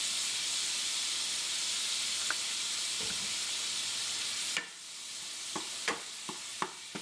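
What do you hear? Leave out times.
Ground beef sizzling in a stainless steel frying pan as it is stirred with a wooden spoon.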